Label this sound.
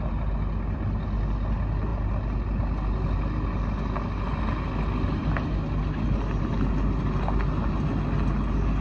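truck engine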